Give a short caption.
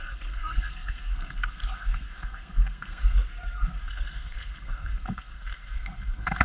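Ice skates scraping and gliding on an outdoor rink, heard from a camera carried by a skater, over a steady low rumble. Distant children's voices call out.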